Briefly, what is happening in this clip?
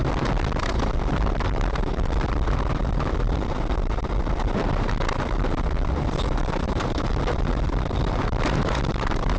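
Autocross car's engine running hard during a lap of a rough dirt track, heard loud and steady from inside the car. Frequent short knocks and rattles run through it as the car crosses the ruts.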